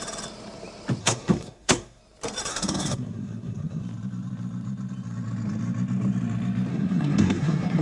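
Outboard motor on a small speedboat starting: a few sharp knocks, then the engine catches about two and a half seconds in and runs steadily, growing louder near the end.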